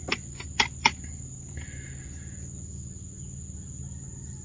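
Spoons clinking against bowls, three sharp clinks in the first second or so, over a steady high-pitched insect drone.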